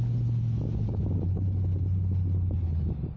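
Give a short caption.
Four-wheel-drive vehicle's engine pulling steadily while driving.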